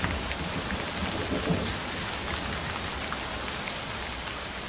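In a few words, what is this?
rain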